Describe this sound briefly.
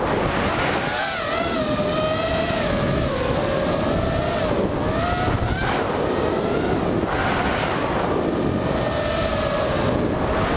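FPV quadcopter's electric motors and propellers whining, the pitch rising and falling constantly with the throttle.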